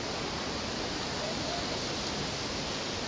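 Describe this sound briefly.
Steady, even rush of the Düden Waterfalls' falling water.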